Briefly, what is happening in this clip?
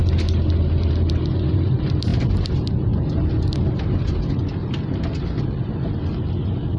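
A moving car's steady low rumble of engine and tyres on the road, with scattered light clicks and knocks.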